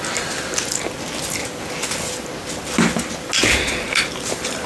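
Mostly quiet, with faint, sparse clicks and squelches of food being handled: curry scooped by hand from a plastic tub onto rice, and the rice then mixed by hand on a steel plate. A few sharper clicks come about three to four seconds in.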